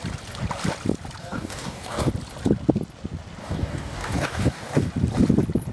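Great Dane pawing at the bottom of shallow lake water to dig out a sunken ball: a run of irregular splashes, busiest near the end.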